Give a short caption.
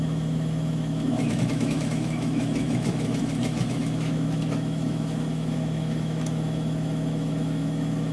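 Sewing machine stitching in four short runs, the last one the longest, over a steady motor hum.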